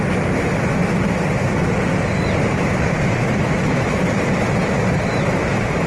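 Steady low rumble of a train running on the rails, heard from on board, mixed with wind rushing past the microphone.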